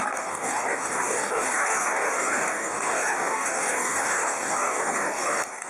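Rustling and crackling of dense forest undergrowth (blueberry and heather brush) as a black Labrador and the person filming push through it, with a couple of sharp twig-like snaps.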